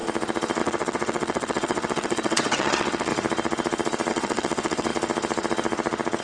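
Steady, rapidly pulsing motor-like drone, with a brief high hiss about two and a half seconds in and another near the end.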